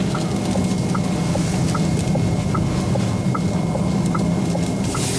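Turn-signal indicator ticking inside the VW ID.3's cabin: a higher tick and a lower tock alternate, about one click every 0.4 s. Under it is the steady low rumble of road and tyre noise from the electric car driving slowly.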